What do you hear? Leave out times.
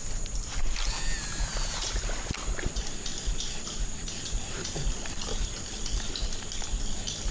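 Water dripping and splashing close by, with scattered sharp clicks and knocks, over a steady high-pitched tone.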